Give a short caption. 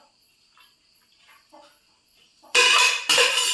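Perforated stainless-steel skimmer spoon clattering and scraping against a cooking pot while spreading cooked basmati rice, in two bouts of several knocks with a short ring.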